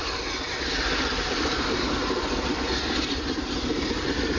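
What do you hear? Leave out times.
Three-cylinder LMS Royal Scot steam locomotive 46115 Scots Guardsman working a train, its exhaust mixed with the loud hiss of a steam leak on the fireman's side.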